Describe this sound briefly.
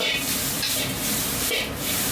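Steel ladle scraping and clanking against a wok in irregular strikes as fried rice is stir-fried, over a steady sizzle.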